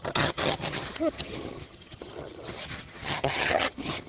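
Irregular rubbing and scraping, a string of short scratchy strokes of uneven spacing.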